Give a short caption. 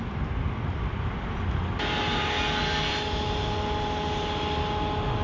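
Harbour ambience: a steady low rumble.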